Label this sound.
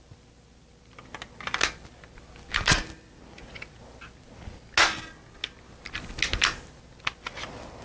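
toy gun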